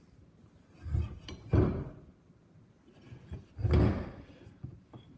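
Two sharp knocks about two seconds apart, each after a short soft rubbing, as a lawn tractor's variator pulley and its rubber V-belts are handled on a wooden workbench.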